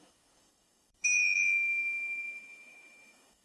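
A small bell or chime struck once about a second in: a single clear, high ring that fades away over about two seconds. It marks the end of the final relaxation.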